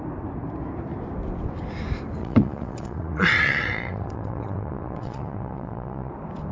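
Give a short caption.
Steady background noise.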